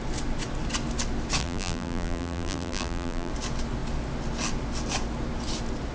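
Handheld corn cutter scraped repeatedly down an ear of sweet corn, stripping kernels and juice off the cob: short, irregular rasping strokes, about two or three a second.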